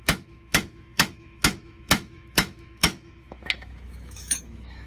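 Hammer blows on steel at a VW T4's seized track rod end ball joint, whose pin keeps spinning with its nut. About two blows a second, each with a short metallic ring; seven blows, stopping about three seconds in, then a few light metal clicks.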